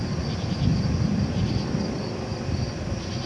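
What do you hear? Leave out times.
Crickets chirping steadily.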